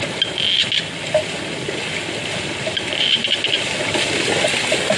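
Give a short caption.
Water buffalo wading through shallow floodwater: irregular splashes and sloshing of legs and hooves in the water.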